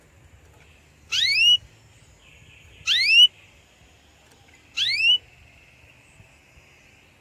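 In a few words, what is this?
canary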